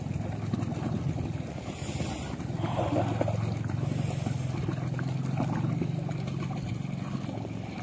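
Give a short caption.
A small stream of water trickling and splashing into a pond, a steady faint wash.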